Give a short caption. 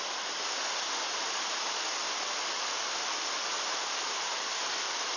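Whitewater of a fast mountain creek tumbling over boulders: a loud, steady rushing.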